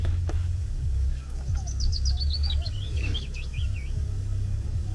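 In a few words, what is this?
bird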